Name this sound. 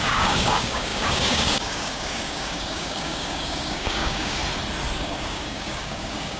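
pressure washer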